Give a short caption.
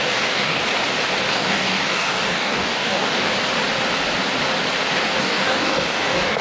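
Creek water rushing over a partly frozen waterfall: a steady, even wash of falling water.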